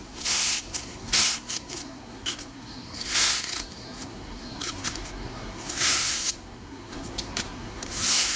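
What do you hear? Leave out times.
Toothbrush bristles scrubbed across a wire mesh grid, a scratchy rubbing in runs of quick strokes with short pauses between them. The paint-loaded brush flicks black paint spatter through the grid.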